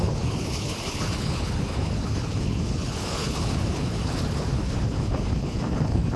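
Wind buffeting the microphone over a steady wash of small sea waves.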